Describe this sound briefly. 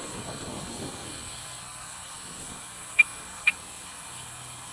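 Blade mCP X micro RC helicopter flying high overhead.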